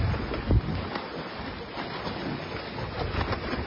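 Water gushing and splashing onto a tiled floor as large live fish thrash and slap on the wet tiles, with a few sharp knocks among the steady rush, the clearest about half a second in.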